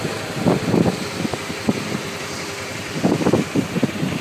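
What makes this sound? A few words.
utility vehicle engine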